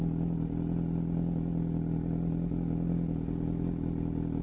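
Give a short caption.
Kawasaki Ninja ZX-6R inline-four engine idling steadily through an SC Project slip-on exhaust, with no revving.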